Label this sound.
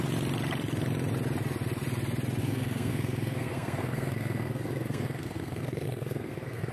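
motorcycle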